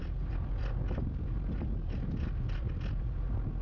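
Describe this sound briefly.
A vehicle or machine engine running with a steady low rumble, with irregular rattling clicks and clanks over it.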